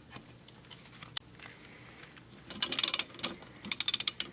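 Socket ratchet clicking in two quick runs as it spins out an already loosened 14 mm brake caliper bolt.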